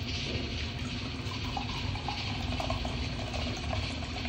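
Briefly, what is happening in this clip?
Cola poured in a steady stream from a can into a glass mug, the liquid splashing and fizzing as the glass fills.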